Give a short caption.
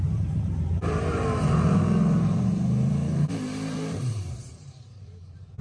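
Diesel truck engines at a drag strip, heard in edited snippets.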